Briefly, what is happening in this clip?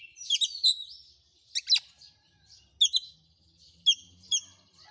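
Oriental magpie-robin (kacer) singing.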